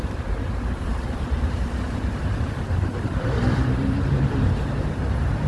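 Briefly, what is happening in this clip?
Road traffic on a snowy city street.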